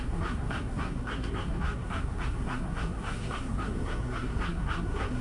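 A dog panting rapidly and steadily, about five breaths a second.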